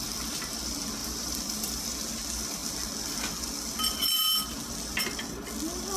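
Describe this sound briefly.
Food sizzling steadily on a tabletop grill plate as pieces are laid on it with metal tongs.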